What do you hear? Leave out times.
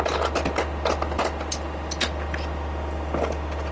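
Hand tools, a small wrench and locking pliers, working a nut on a car's frunk latch mechanism: bursts of rapid clicking and metal clatter as the part is tightened and loosened. A steady low hum runs underneath.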